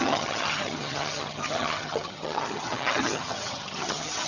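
River water splashing and sloshing as people pour buckets of water over an elephant lying in the shallows and rub it down.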